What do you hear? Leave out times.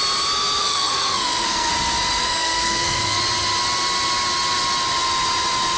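GEPRC CineLog35 FPV cinewhoop's brushless motors and ducted propellers whining, heard from the drone's own onboard camera.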